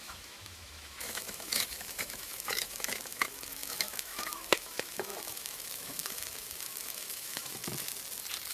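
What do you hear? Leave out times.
Scattered sharp clicks and clinks over a light crackle.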